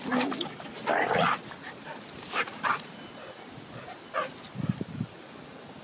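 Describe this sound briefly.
Two dogs rough-playing.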